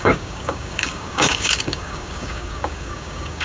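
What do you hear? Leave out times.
Cleaver chopping raw pork on a wooden chopping block.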